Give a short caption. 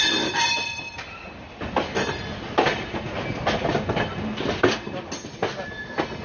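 Passenger coaches of a departing express train rolling at low speed through station pointwork: wheels rumbling and clattering over rail joints and crossings.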